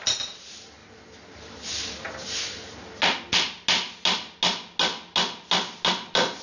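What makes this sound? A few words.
hammer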